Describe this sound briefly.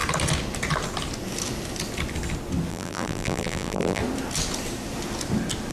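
Typing on a computer keyboard: irregular keystrokes in short clusters, with pauses between them.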